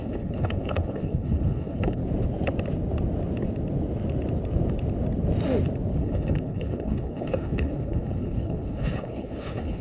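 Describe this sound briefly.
Fat bike riding through snow: a steady low rumble of the wide tyres and wind buffeting the microphone, with scattered clicks and rattles from the bike.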